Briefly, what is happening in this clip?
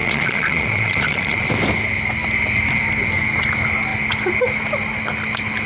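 Crickets chirring loudly at night.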